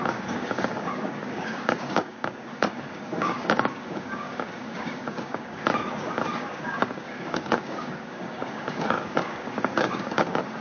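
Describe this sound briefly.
115 series electric train running, heard from inside the carriage: a steady rumble of wheels on rail with frequent irregular clicks and clatter from the running gear and track.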